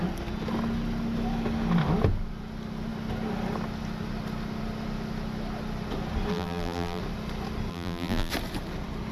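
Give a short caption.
Recovery winching of a stuck Jeep.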